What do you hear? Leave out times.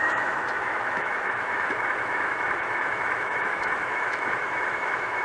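Model railroad diesel switcher running with a string of freight cars.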